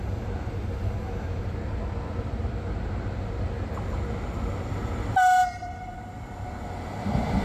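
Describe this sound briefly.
A passing Trenitalia Intercity train.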